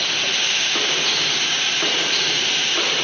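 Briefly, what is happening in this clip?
Steady, loud hiss of factory background noise, with a few faint knocks underneath.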